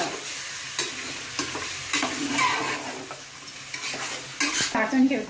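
A metal spoon stirring pieces of raw country chicken in an aluminium pot, with a run of sharp clinks and scrapes of the spoon against the pot, the loudest near the end.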